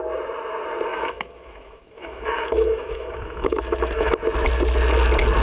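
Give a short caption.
Wind rushing over the microphone of a moving mountain bike, mixed with the rattle of the bike and its tyres rolling on a dirt singletrack.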